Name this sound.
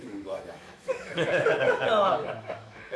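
man laughing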